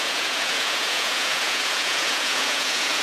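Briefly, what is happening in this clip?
OO gauge model trains running on the layout.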